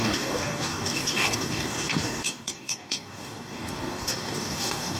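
Long-handled metal spoon stirring noodles and clanking against a steel pan, with a quick run of five or six sharp knocks about two to three seconds in.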